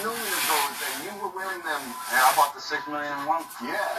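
A hand or object rubbing and sliding across a hard tabletop for the first two and a half seconds or so, under a quiet voice.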